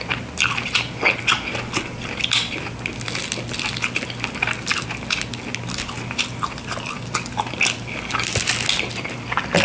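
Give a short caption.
Close-miked eating of crispy fried chicken wings: irregular crunches of the fried coating, with chewing and the wings being pulled apart by hand.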